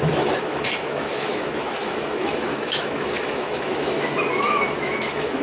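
Eating sounds of two people eating pitha roti and chicken curry with their hands: chewing and lip smacks, heard as scattered small clicks over a steady background hum.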